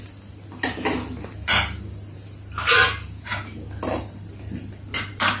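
Metal ladle clinking and scraping in a kadai while curry is dished out onto a steel plate: a string of short sharp clinks, the loudest about one and a half and two and a half seconds in.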